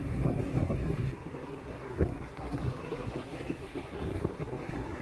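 Motorbike traffic rumbling, heard from a moving motorbike, with wind buffeting the microphone.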